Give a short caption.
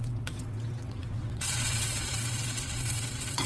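Pasta sizzling in a frying pan as it is stirred and tossed with wooden tongs, with scattered clacks of the utensils against the pan and plate.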